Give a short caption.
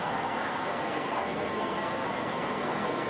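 Spectators cheering and shouting in an indoor pool arena as a swimming relay gets under way, a steady wash of many voices.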